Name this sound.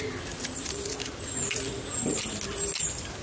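bird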